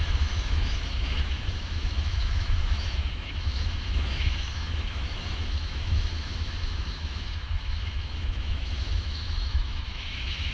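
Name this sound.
skis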